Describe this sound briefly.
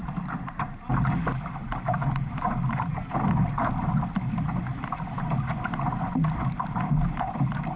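Outrigger canoe under way: paddle blades repeatedly catching and splashing in the water, over a continuous wash of water rushing past the hull and outrigger float.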